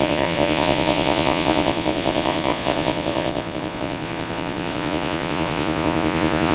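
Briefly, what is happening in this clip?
Engine-driven mobile circular sawmill running steadily, its large circular blade ripping timber planks lengthwise over the engine's steady chugging.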